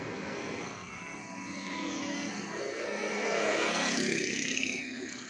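Go-kart engine running on a track, growing louder to a peak about four seconds in, then fading.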